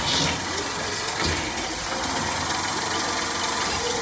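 A 1996 Honda Acty truck's small three-cylinder engine idling steadily, heard from beneath the truck, with a couple of short knocks about half a second and one and a half seconds in.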